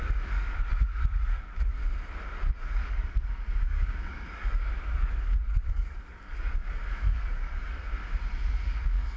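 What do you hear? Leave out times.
Wind rushing over an action camera's microphone while skiing downhill fast, a steady low rumble mixed with the hiss of skis running on packed snow.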